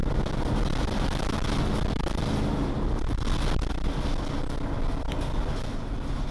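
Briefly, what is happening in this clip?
Mercedes-Benz Citaro city bus's rear-mounted diesel engine idling steadily and loudly as the bus stands at a stop, with a few brief rushes of noise.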